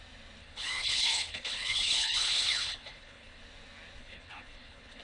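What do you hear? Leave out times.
Timberjack 1470D forestry harvester at work.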